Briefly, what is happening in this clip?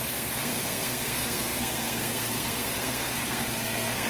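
Large band sawmill running: a steady, even machinery drone from the bandsaw and its drive.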